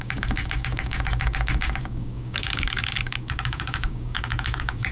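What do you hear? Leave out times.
FoxLab Leaf65 mechanical keyboard with an FR4 plate, lubed OP Black switches and CRP Tulip keycaps, keys pressed in rapid runs: several bursts of quick, evenly spaced clacks with short pauses between them. The last bursts are the loudest.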